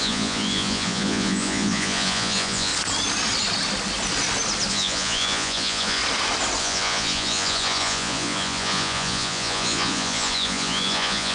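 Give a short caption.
Steady rush of a nearby river under small birds chirping now and then in short calls, with a few faint clicks here and there.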